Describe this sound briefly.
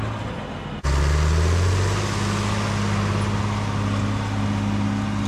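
John Deere 4960 tractor's six-cylinder diesel pulling a field cultivator under load.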